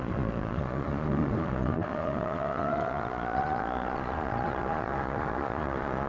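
Boeing 777-300ER's GE90-115B jet engines at the start of the takeoff roll: a distant rumble with a whine that rises slowly in pitch as the engines spool up. A single thump about one and a half seconds in.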